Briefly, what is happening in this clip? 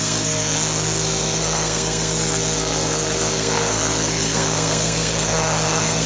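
String trimmer running at a steady high speed, its head turned on edge and its line cutting grass along a concrete curb.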